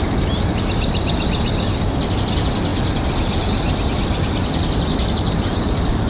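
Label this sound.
songbird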